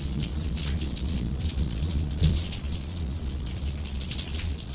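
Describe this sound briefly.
Steady rain falling, with many separate drop hits close by and a steady low rumble underneath.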